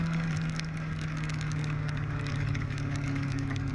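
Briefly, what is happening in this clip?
Kawasaki Ninja motorcycle engine running at road speed.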